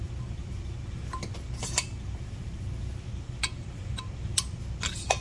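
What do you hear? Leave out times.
Light metallic clicks and taps, a dozen or so at irregular intervals, as a steel valve is slid into its new guide and seated in a Mopar 360 cylinder head.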